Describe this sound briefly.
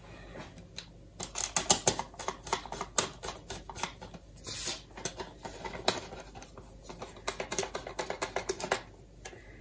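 Hands closing a plastic electrical enclosure: the lid and small screws clicking and knocking against the plastic box.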